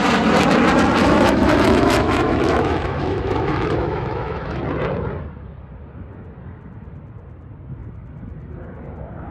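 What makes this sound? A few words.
jet engine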